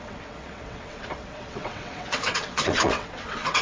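Clinks and knocks of a stainless-steel tumbler and its lid being handled on a stone countertop. They start about halfway through as a quick run of sharp clicks, with one louder knock.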